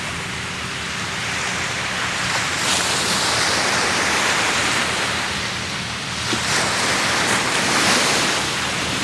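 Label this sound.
ocean waves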